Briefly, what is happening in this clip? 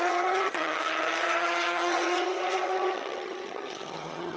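Porsche 991.2 GT3 R's naturally aspirated 4.0-litre flat-six, running a straight, unmuffled exhaust, accelerating hard through the gears: the pitch climbs steeply and drops sharply at each upshift, over several runs with a falling stretch as it lifts off between them.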